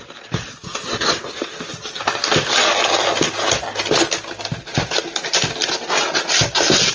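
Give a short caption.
Paper and cardboard packaging being handled and opened: irregular crinkling, rustling and tearing of a shipping box and paper seed envelopes, with a few brief pauses.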